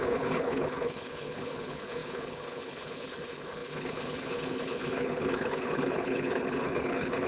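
Drill press motor starting up and running steadily, spinning an SU carburettor dashpot while 400-grit sandpaper is pressed against it. A hissing sanding sound rides over the motor hum from about half a second in until about four and a half seconds in. The machine winds down near the end.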